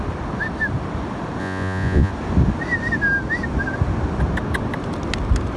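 Wind rumbling on the microphone, with a few low thumps. Over it, short high whistled notes: a pair about half a second in, then a quick run of five or six about three seconds in. A scatter of light high clicks follows near the end.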